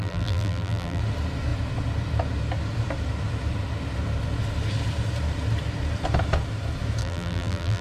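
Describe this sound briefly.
A wooden spatula stirring and scraping chopped tomatoes and masala in a stainless steel frying pan, with the food sizzling and scattered clicks of the spatula against the pan, over a steady low hum. Fresh tomatoes are cooking into the masala base.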